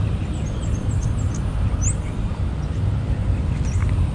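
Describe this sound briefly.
Birds calling.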